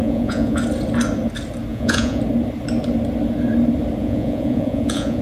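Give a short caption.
Steady hum of a reef aquarium's running pumps and equipment, with a scattered handful of small clicks and taps over it.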